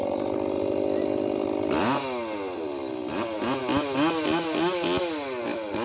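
Two-stroke chainsaw engine running at high speed, then from about two seconds in being revved up and down over and over, its pitch falling and climbing again about every half second.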